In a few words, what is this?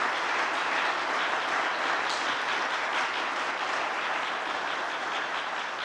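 audience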